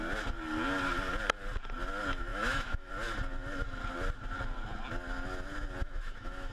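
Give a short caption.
KTM dirt bike engine heard from a camera on the bike, its pitch rising and falling again and again as the rider works the throttle on a twisting trail, with occasional knocks from the rough ground.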